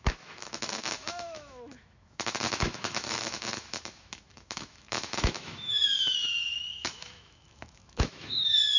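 Roman candle firing: sharp pops a few seconds apart, bursts of hissing crackle, and two high whistles that dip slightly in pitch in the second half.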